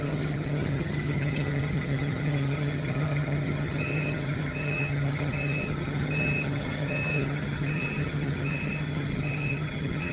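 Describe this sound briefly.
A vehicle's reversing alarm beeping at an even, quick pace over a running engine.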